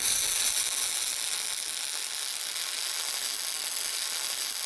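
Robotic arc welding: the welding arc running as a steady, harsh hiss, strongest in the highs. It starts abruptly just after the beginning and begins to fade out at the very end.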